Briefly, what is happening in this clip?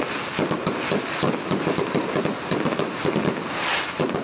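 Aerial fireworks display in a dense barrage: shell bursts and crackles following one another rapidly and without a break.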